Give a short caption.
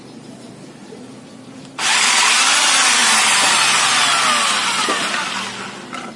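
Hand-held electric drill boring into a thin wooden strip in five long runs with short pauses between. The motor's pitch rises and falls as the bit bites into the wood.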